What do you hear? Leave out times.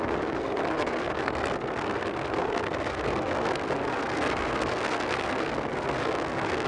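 Steady rumble of a moving train heard from on board, mixed with wind buffeting the microphone.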